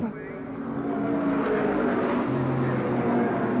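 Racing car engines running, the sound growing louder over the first second or so and then holding steady, with one engine note falling in pitch as a car goes by.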